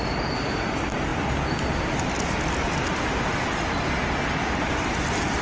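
Steady background din of a large exhibition hall, an even rumble and hiss with a few faint ticks.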